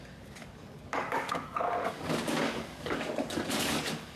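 Groceries being handled on a countertop: a second or so of quiet, then about three seconds of rustling and clattering with many small knocks as items are moved and set down.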